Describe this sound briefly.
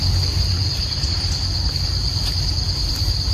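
Steady high-pitched drone of insects, with a low rumble underneath. Scattered soft clicks and taps and a few brief falling chirps come through over it.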